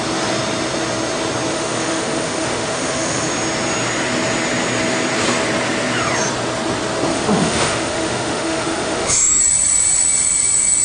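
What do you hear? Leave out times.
Hardinge T42 CNC lathe running.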